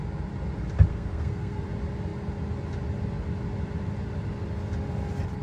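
Autoterm Air 4D diesel air heater running just after ignition, its burner and fan making a steady low rumble with a faint steady hum as it catches and builds toward full power. A single short thump about half a second in.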